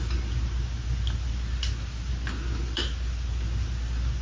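A handful of faint, sharp clicks of small metal carburetor parts being handled, the clearest about one and a half and two and a half seconds in, over a low steady hum.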